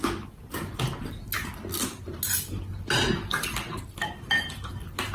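Scattered short clinks and clicks of a fork and spoon against ceramic plates and a soup bowl while eating, the loudest a little under three seconds in.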